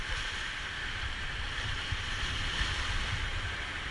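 River water rushing steadily, with wind buffeting the microphone in a low rumble.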